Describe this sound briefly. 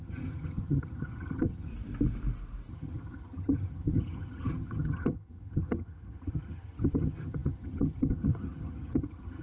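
Folding kayak and its outrigger floats dragged up a pebble beach: a rough grinding of the hulls over the stones, broken by many sharp, irregular knocks.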